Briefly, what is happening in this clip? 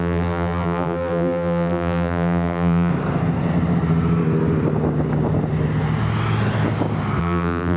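A stream of motorcycles, sport bikes and a cruiser among them, riding past one after another, their engines blending into a steady hum.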